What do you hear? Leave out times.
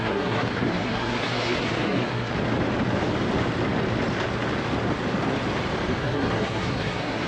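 Motorbike running steadily on the road, its engine hum under a constant rush of wind and road noise, with no breaks.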